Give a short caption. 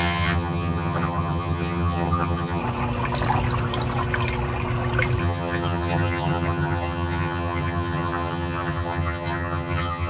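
Reef aquarium sump and protein skimmer running: water steadily trickling and bubbling over a low, steady pump hum.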